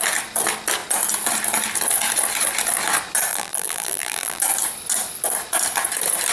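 Wire whisk stirring dry powders briskly in a metal bowl, its wires clicking and tapping against the bowl many times a second.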